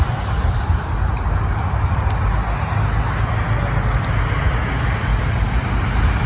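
Distant road traffic: a steady, low rumble of background noise.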